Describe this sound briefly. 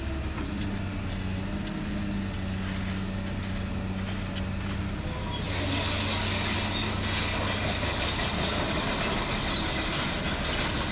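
Komatsu PC220LC excavator's diesel engine running steadily.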